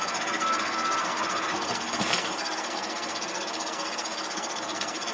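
Steady road and engine noise inside a car's cabin at highway speed, with a single light click a little under two and a half seconds in.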